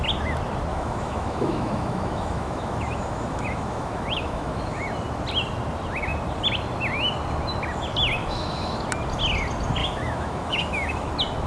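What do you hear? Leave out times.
Series of short, high, sharp bird chirps repeated again and again.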